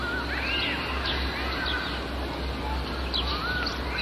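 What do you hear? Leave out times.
Birds chirping.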